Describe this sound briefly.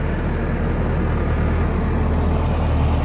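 Heavy diesel engine running steadily at an even speed.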